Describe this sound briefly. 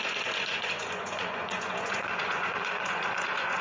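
A batch of marbles rolling and clattering down the wavy grooves of a wooden HABA marble-run slope, clicking against the wood and each other. It comes in two long stretches of dense rattling with a short pause between, after a few single clicks.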